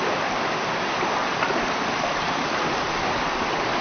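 Steady rush of a shallow limestone stream flowing over the streambed.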